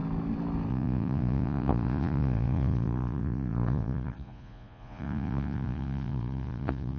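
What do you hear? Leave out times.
EGO SNT2100 cordless single-stage snow blower running at full throttle through heavy, wet snow, its motor and auger giving a steady hum.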